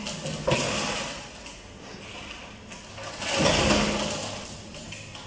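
A puppy pushing and jumping on a large empty plastic water jug on a tiled floor: hollow plastic knocks and scrapes, with three sudden bursts, the loudest about three seconds in as it leaps onto the jug.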